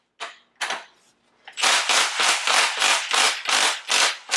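Milwaukee Fuel cordless impact wrench on a crankshaft pulley bolt: a few short blips of the trigger, then, just under two seconds in, it hammers in a rapid pulsing rattle, working the stripped bolt loose without the crank being counter-held.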